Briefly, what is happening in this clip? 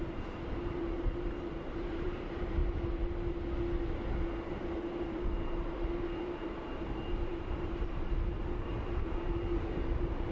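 Steady jet-turbine drone from aircraft on an airport apron: a constant hum with one strong low steady tone and a faint high whine over an even rumble, with no change in pitch.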